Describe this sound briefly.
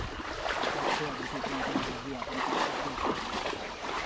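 Running water of a shallow stream, an irregular rushing noise with scattered short splashy sounds, and faint voices in the background.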